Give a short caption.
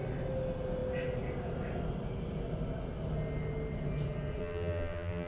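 MRT Blue Line electric train running on an elevated track, heard from inside the car: a steady low rumble with a motor whine that slowly falls in pitch as the train slows for the next station.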